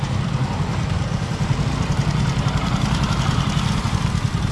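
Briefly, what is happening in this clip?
Motorcycle engine running at low speed as it is ridden slowly around tight figure-eight turns, its pitch rising and falling with the throttle.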